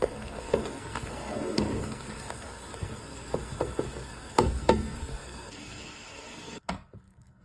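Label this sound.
ladle stirring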